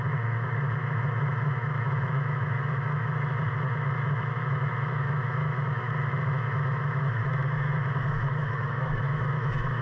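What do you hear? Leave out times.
Traxxas Revo 3.3's two-stroke nitro engine idling steadily.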